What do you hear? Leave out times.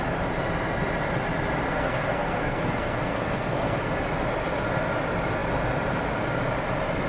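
Inside a slowly moving vehicle: steady engine and road noise.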